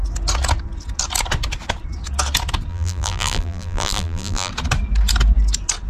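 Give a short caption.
Plastic keycaps being pulled off a Corsair K95 RGB Platinum mechanical keyboard's switches one after another: a rapid, irregular clatter of small plastic clicks as caps pop off the stems and are dropped on the pile.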